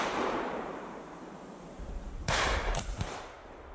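Shotgun shots at flying pheasants. The report of a shot fired just before dies away over about a second and a half. Then two more shots crack out about half a second apart, around two and a half and three seconds in.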